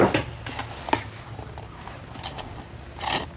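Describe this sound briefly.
Handling noise as containers of chemical powder are moved about for mixing.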